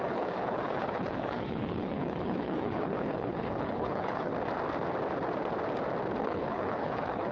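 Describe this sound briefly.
Freefall wind rushing over a skydiver's helmet-mounted camera microphone: a loud, steady rush of air that does not let up.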